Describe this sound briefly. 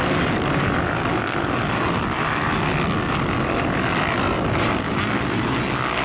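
A large pack of off-road dirt bikes running hard together, their engines blending into one loud, dense, steady din of many motors at once.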